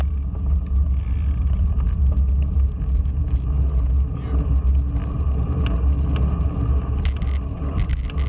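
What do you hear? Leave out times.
Wind rushing over a bicycle-mounted action camera's microphone at riding speed, with steady road rumble and rattle from the bike.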